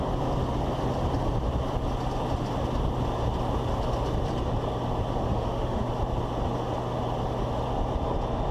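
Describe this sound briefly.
Driving noise of a 1995 Jeep Wrangler YJ heard from under its chassis: tyres on pavement, wind and drivetrain running steadily at road speed.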